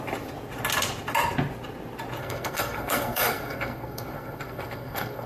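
Plastic cable tie being fastened around a bundle of wires: irregular clicks of the tie's ratchet and the wires being handled, in two short groups, the loudest about three seconds in.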